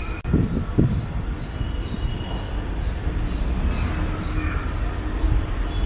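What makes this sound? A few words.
cricket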